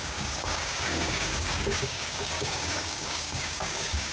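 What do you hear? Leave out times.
Keema (minced meat) sizzling steadily as it fries in oil in a non-stick frying pan while yogurt is stirred into it with a wooden spatula.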